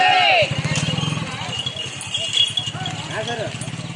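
A loud, high-pitched shout from protesters in the first half second, with fainter shouts later, over the steady fast low putter of a motorcycle engine running.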